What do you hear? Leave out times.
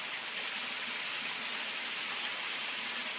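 Water gushing into a street storm drain grate.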